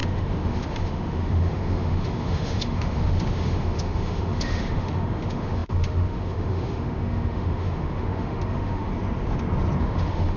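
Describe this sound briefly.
Car cabin noise on the move: a steady low engine and road rumble.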